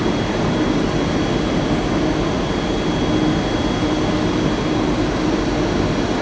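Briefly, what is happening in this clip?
Train door-closing warning.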